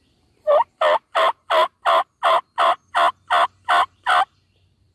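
Turkey yelping: a run of eleven evenly spaced calls, about three a second, loud and clear, stopping just under four and a half seconds in.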